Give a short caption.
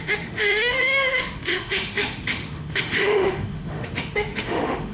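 A person laughing in quick repeated bursts.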